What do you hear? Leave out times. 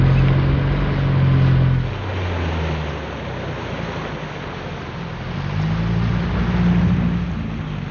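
Engines running steadily.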